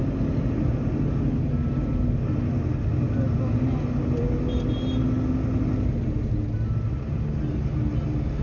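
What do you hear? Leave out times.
Steady low rumble of road traffic and wind, heard while riding in slow city traffic, with a held engine drone that wavers slightly in pitch.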